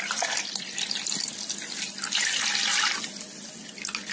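Milk poured in a heavy stream into a pot of cooked rice, the sound of liquid pouring and splashing into the pot. The pour thins to a thin stream and grows softer about three seconds in.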